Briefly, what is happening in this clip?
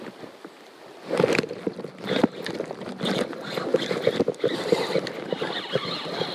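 Water splashing and sloshing around a kayak.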